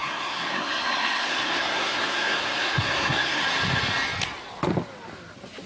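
Electric heat gun blowing hot air onto contact glue on a foam seat edge, its fan motor running with a steady whine and rush of air, speeding the glue's tack. It starts at once and stops about four seconds in, followed by a couple of short knocks.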